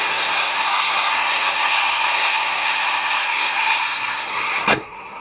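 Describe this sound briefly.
Supercharged straight-six of a 1997 BMW E36 M3 idling steadily.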